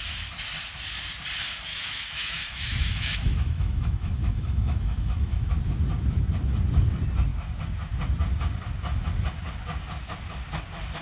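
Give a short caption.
Ol49 2-6-2 steam locomotive hauling a passenger train past.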